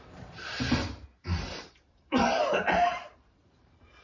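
A man coughing and clearing his throat in a few short bursts. The loudest and longest comes a little past halfway.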